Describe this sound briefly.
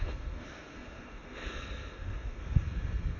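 A runner's heavy breathing close to the microphone.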